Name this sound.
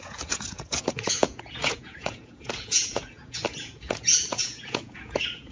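parrot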